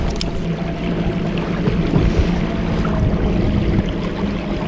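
Electric kayak motor running with a steady hum that eases slightly lower near the end, with water washing along the hull. A single sharp click about half a second in.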